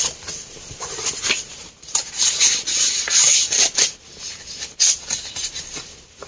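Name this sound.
paper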